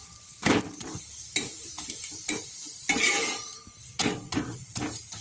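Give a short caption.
A radish-stuffed paratha sizzling in oil in a pan, with a spatula pressing, scraping and tapping against the pan in irregular clicks and scrapes over the steady hiss.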